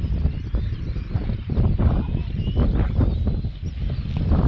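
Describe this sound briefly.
Wind buffeting the microphone.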